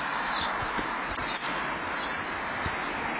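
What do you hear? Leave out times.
Steady outdoor background hiss with short, high chirps scattered through it.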